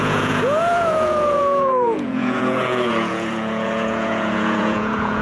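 A car's engine running hard, with a tire squeal that rises sharply about half a second in and slides down in pitch for about a second and a half before the engine note drops.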